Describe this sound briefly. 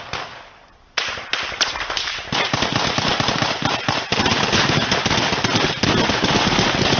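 Dense, rapid gunfire from Kalashnikov-pattern assault rifles.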